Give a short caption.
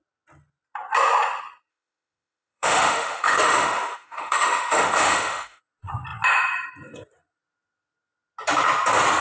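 White ceramic bowls handled at a kitchen sink.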